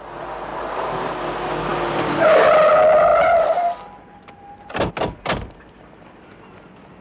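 A car approaching, then its tyres squealing loudly for about a second and a half as it brakes hard, cutting off suddenly. Three quick thumps follow about a second later.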